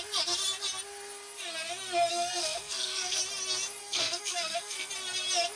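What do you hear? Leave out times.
Corded Dremel rotary tool running at high speed while carving small random texture cuts into Christmas-tree trunk wood. Its motor whine dips and recovers as the bit bites into the wood and lifts off.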